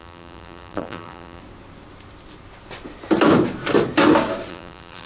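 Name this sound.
uncapping planer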